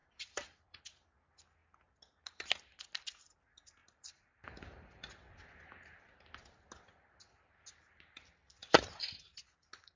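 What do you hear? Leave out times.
Tennis ball hit back and forth with racquets on a hard court: a string of sharp pops of strings on ball and ball bounces.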